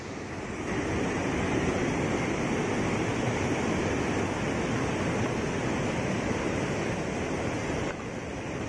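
Steady rush of flowing water. It gets louder about half a second in and drops slightly near the end.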